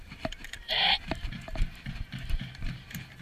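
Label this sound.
camera handling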